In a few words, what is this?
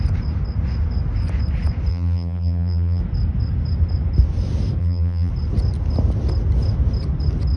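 scissors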